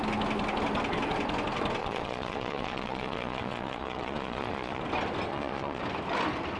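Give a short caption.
Ruston narrow-gauge diesel locomotive running on the track.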